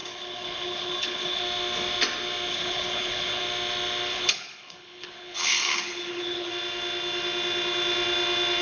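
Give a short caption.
Hydraulic pump running with a steady whine as it drives the pipe bender's cylinder through a bend in 1.5-inch pipe.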